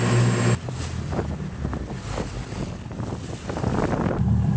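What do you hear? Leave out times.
Small boat engines running underway with wind on the microphone.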